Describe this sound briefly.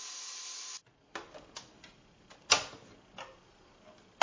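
Countertop food processor running steadily as it blends chopped peppers, with a steady whine.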